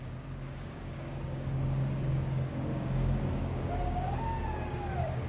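A young tanuki (Japanese raccoon dog) gives one whining call about four seconds in, rising and then falling in pitch: a lonely call. A steady low rumble runs underneath and is loudest in the middle.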